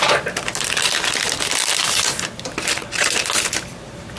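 Plastic packaging of a clear stamp set crinkling as it is opened and the clear stamp sheet is pulled out. Irregular rustles with the sharpest crackles about two seconds in, dying away near the end.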